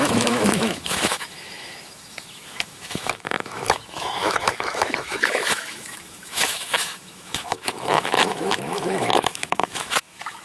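A pike thrashing and splashing in lake water while being reeled in on a bent fishing rod, in several rough bursts, with sharp clicks and knocks scattered throughout, the loudest about three and a half seconds in.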